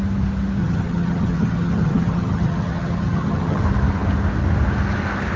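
Wind buffeting the microphone in an uneven low rumble, over a steady low hum that fades out near the end. A higher rushing hiss swells over the last couple of seconds.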